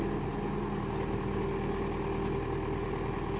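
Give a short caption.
Diesel engines of a Case 770 backhoe loader and a Mahindra B275DI tractor running steadily while the backhoe digs and loads soil.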